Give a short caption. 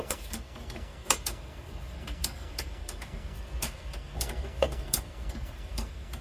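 Irregular metallic clicks and knocks of hand tools working on a tractor's brake rod adjustment, over a steady low rumble.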